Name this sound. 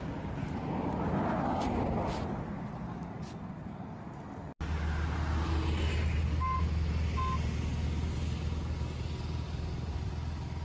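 road noise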